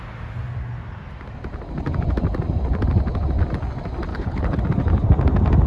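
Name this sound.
car wind noise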